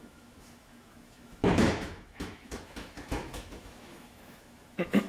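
A soccer ball kicked and striking hard in a small basement room: one loud bang about one and a half seconds in, then a few lighter knocks of the ball bouncing and being tapped, and a quick flurry of knocks near the end.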